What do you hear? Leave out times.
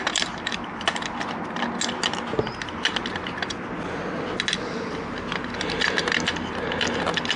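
Small metallic clicks and taps in irregular clusters as Allen-headed bolts are screwed in by hand to fix a motorcycle ignition barrel to a CNC-milled top yoke.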